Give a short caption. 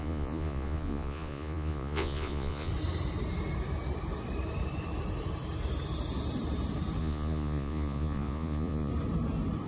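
Steady low rumble of idling motor vehicles and street traffic.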